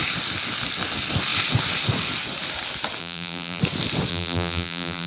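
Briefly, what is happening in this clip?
Minced garlic frying in a little oil in a pan, a faint steady sizzle with scattered small crackles, as the garlic begins to turn golden.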